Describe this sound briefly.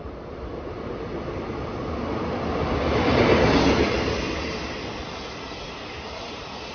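DD51 twin-engine diesel-hydraulic locomotive passing close by.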